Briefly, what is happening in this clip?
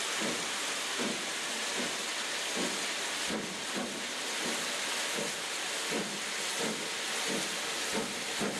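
BR WD Austerity 2-8-0 steam locomotive working hard up a steep bank with a loaded freight.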